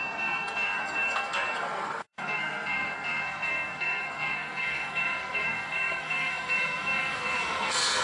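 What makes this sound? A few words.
crossing bell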